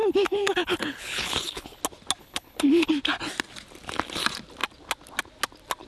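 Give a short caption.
Open-mouthed chewing and lip-smacking while eating roast duck.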